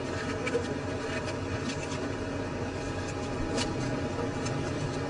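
Steady background hum and noise, with a few faint short clicks.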